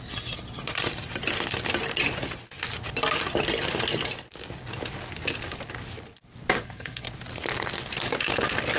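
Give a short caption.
Blocks of dyed gym chalk being snapped and crushed between the fingers: dense crunching and crackling with many sharp snaps, broken by a few short pauses.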